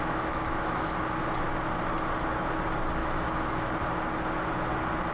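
Computer mouse clicking a few times, faint sharp clicks scattered through, with a sharper click near the end, over a steady background hum and hiss.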